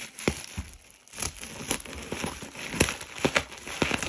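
Plastic bubble wrap crinkling and crackling as it is handled and cut open with scissors, with many irregular sharp crackles.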